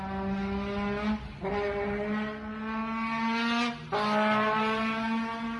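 Trombone mimicking a car engine accelerating through the gears: three long notes that each slide slowly upward and drop back at every 'shift'.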